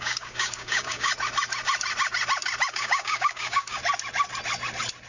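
Hand hacksaw cutting through 1.5-inch PVC drain pipe in quick, even back-and-forth strokes, each with a short plastic squeak. It stops shortly before the end as the cut finishes.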